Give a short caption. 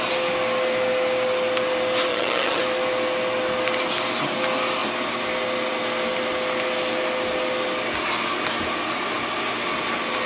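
Vacuum cleaner running steadily, drawing air through its hose wand, with a steady whine over the rush of suction.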